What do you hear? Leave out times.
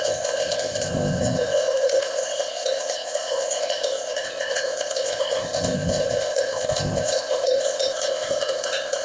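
Many bells on a grazing flock of sheep jangling together in a dense, continuous ringing.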